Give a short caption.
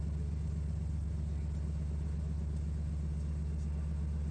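Light seaplane's engine and propeller running at steady power as it taxis on the water: a constant low drone heard from inside the cabin.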